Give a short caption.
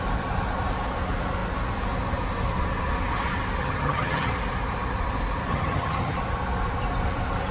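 Pickup truck driving on the road, heard from inside the cab: steady engine and tyre rumble with a few louder bumps along the way.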